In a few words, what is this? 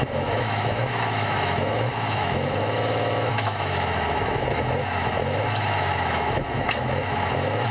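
tractor engine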